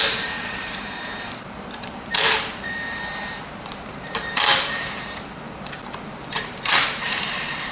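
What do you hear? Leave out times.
Tools and parts handled during removal of a motorcycle's headlight housing.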